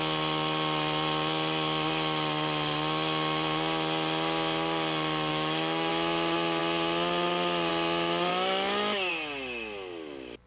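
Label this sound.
chainsaw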